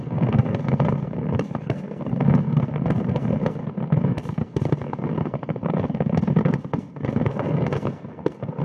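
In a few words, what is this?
fireworks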